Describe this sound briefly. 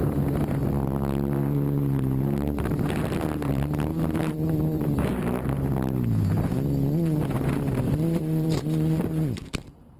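Quadcopter's electric motors and propellers whining in flight, the pitch wavering up and down as the motor speed changes.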